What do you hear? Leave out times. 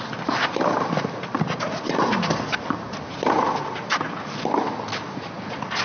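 Tennis rally on a clay court.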